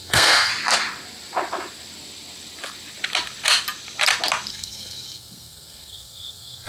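Two .22 LR rifle shots from a Christensen Arms Ranger 22 bolt-action rifle, about six and a half seconds apart, each followed about half a second later by a smaller crack. Between the shots come the metallic clicks of the bolt being worked to eject the spent case and chamber the next round.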